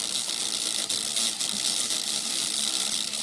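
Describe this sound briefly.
Small cheap speaker driver overdriven by an amplifier, giving a steady crackling, rattling buzz instead of clean sound, as it is pushed hard enough to blow it.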